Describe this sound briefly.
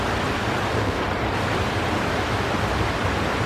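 Shallow rocky creek running over a riffle.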